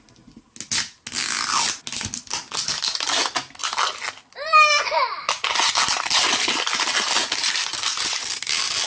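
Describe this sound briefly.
Thin plastic shrink-wrap film crinkling and tearing as it is peeled off a plastic capsule ball by hand.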